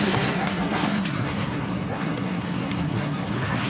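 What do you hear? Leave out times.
Choppy water lapping and splashing against granite jetty rocks as a hooked bull red (red drum) thrashes at the surface beside them, over a steady low hum.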